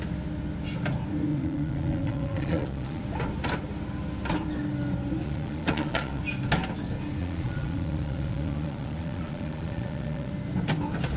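Caterpillar 307.E2 mini excavator working: its diesel engine runs steadily while a higher whine rises in several stretches as the machine takes load. Sharp clanks are scattered through, a few seconds apart.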